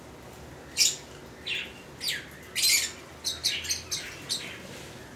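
Blue masked lovebirds (Agapornis personatus) in a flock giving short, high-pitched chirps and squawks, about eight of them from about half a second in to near the end, some falling in pitch.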